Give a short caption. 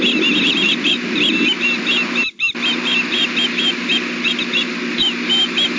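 Young ospreys food-begging: a continuous chorus of rapid, high, repeated chirping whistles from several birds at once, over a steady low hum.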